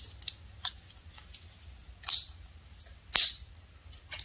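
Clip-on earrings being handled: a few faint ticks, then two sharp clicks about a second apart, the second one the loudest.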